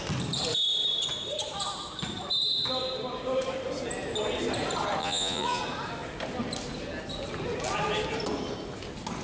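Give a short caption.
Basketball game in a gym: a ball bouncing on the hardwood court amid players' and coaches' indistinct shouts, with the echo of a large hall.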